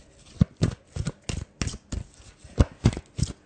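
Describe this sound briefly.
A deck of cards being shuffled by hand.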